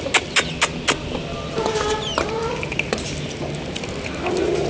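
Quick footsteps on concrete, about five sharp taps in the first second, followed by soft clucking calls from the fowl with a few short rising chirps about two to three seconds in.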